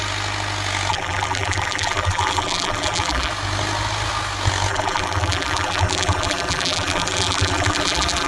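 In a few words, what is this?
tractor engine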